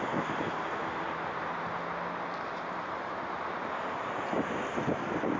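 Steady city road traffic noise, with wind buffeting the microphone in gusts that pick up near the end.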